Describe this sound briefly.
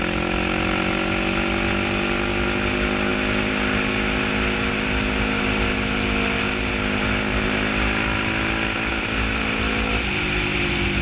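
Yamaha sport quad's engine running under way.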